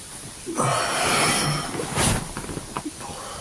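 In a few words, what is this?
breathing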